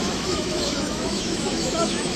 Istiklal Street, Istanbul, Turkey - Istiklal sound walk
sounds of starlings and the azan